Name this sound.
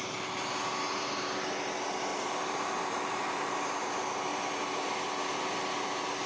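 vacuum cleaner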